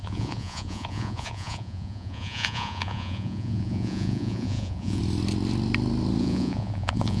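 A motor vehicle's engine accelerating, its pitch rising three times with a sudden drop in between, as when it shifts up through the gears. Under it a steady low rumble of wind on the microphone, and a few clicks of handling.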